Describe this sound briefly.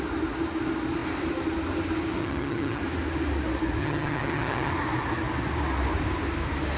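A vehicle running steadily: an even low rumble with a constant hum.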